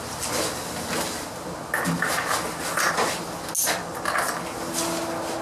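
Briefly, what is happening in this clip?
Handling noise.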